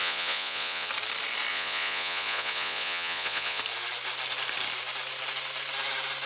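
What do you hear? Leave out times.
Angle grinder running against the fiberglass hull around the old shaft log, its motor pitch sagging and recovering as the disc is pressed in and eased off.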